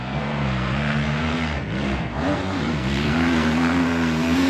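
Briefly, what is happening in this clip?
Dirt bike engine revving hard on a hillclimb run, its pitch rising and falling as the throttle is worked.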